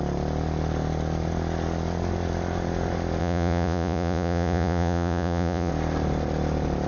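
Motorcycle engine running at a steady, even pitch while riding along.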